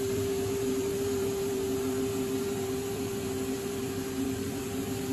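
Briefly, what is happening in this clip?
Goldmann HTS automatic sandblasting cabinet running: a steady hiss of compressed-air blasting with a steady machine hum under it.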